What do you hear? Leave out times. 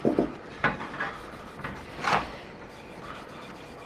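A cloth rag rubbing spirit-based mahogany stain onto a wooden saw handle: faint.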